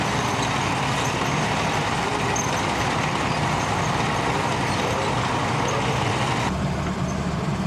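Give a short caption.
Engines of a column of military vehicles driving in parade, a steady low drone with road noise.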